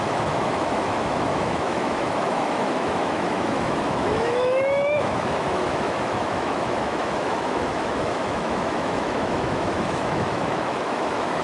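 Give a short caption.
River rapids rushing steadily.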